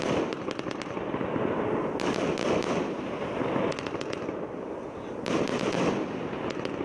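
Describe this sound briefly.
A 120-shot, 1-inch consumer fireworks cake firing.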